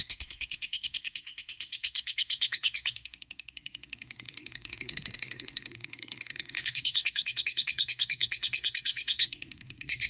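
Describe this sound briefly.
Lovebird singing the long 'ngekek' chatter.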